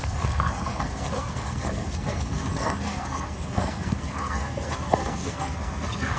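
XL American bully puppies play-fighting on grass: fairly quiet, steady scuffling with a few brief faint dog sounds and no loud barking.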